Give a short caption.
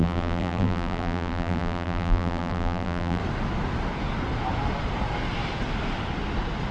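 Street traffic around a station bus rotary, a steady low rumble of buses and cars.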